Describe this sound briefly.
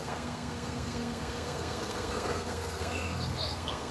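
A bee buzzing in flight around spring flowers, a faint steady hum.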